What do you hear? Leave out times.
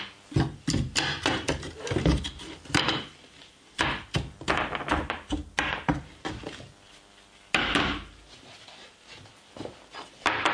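Film-faced plywood parts being broken out of a CNC-milled sheet and handled on a workbench, with irregular wooden knocks and clatter.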